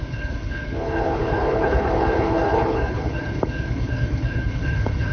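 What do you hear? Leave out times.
Norfolk Southern diesel locomotive's multi-chime air horn sounding for the grade crossing.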